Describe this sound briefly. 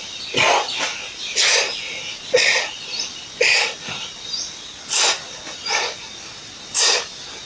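A man's short, forceful breaths as he lifts and presses a barbell.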